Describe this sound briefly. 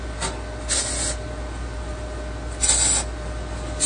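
A MIG welder's arc hissing and crackling in bursts that start and stop abruptly.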